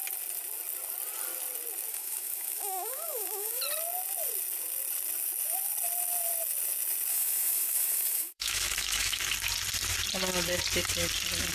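Battered chicken pieces frying in hot oil in a pan: a steady sizzle with popping crackles. It is quieter at first and becomes much louder and denser after an abrupt cut about eight seconds in.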